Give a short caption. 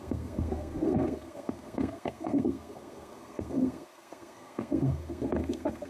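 Sea water slapping and gurgling against a kayak's hull in irregular splashes and knocks.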